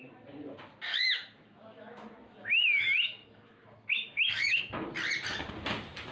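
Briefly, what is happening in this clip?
Cockatiels calling during mating. The calls are short and chirping.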